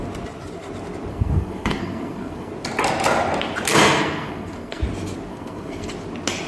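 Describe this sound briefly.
Laser-cut plywood model-kit parts being handled and fitted: scattered light clicks, taps and knocks of thin wooden pieces against each other, the table and the paper instruction sheet.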